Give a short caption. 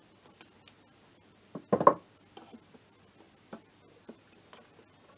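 Small metal clicks and taps of hand work on a scooter engine's crankcase as a circlip is fitted onto the crankshaft.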